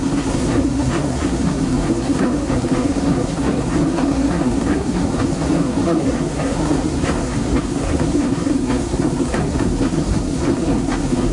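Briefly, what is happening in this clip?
4-4-0 steam locomotive under way, heard from inside its cab: a steady hiss of steam over the running rumble, with a constant light clatter throughout.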